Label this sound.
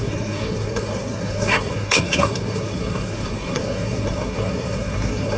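socket wrench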